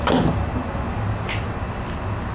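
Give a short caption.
Hand-held power drill with a small bit drilling a hole deeper into a tripod head's base.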